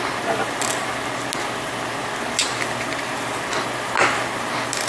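Small clicks from a plastic electrical plug housing being handled and pressed together over its wires: a few faint ticks, with one sharper click about four seconds in.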